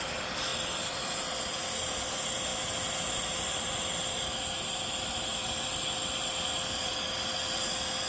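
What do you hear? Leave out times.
Vacuum cleaner running steadily with a constant whine, its hose sucking leaves and gunk out of a car's rain well.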